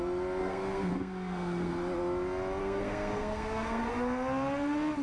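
Suzuki GSX-S750's inline-four engine, fitted with an aftermarket Austin Racing titanium exhaust, pulling under hard acceleration. The engine note climbs steadily for several seconds, with a small step about a second in, then drops sharply near the end.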